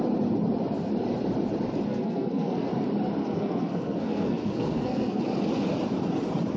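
Steady road noise of a moving car, heard from inside the cabin.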